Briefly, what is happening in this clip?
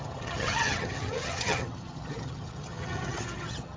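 Electric motor and drivetrain of a Traxxas TRX-4 RC crawler humming at low speed, its pitch shifting as the throttle changes, while the tyres scrabble and crunch over rocks and dry leaves in short bursts.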